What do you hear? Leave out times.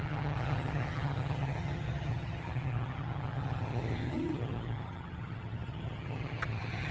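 Cars and a pickup truck passing on a street.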